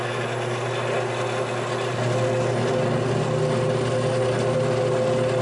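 Vertical bandsaw running and ripping a length of brass bar stock lengthwise, a steady machine hum with the blade cutting the metal. One steady tone in the sound grows louder about two seconds in.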